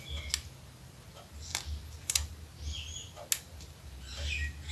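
A handful of faint, separate clicks of a plastic SIM card and its plastic adapter being handled between the fingers.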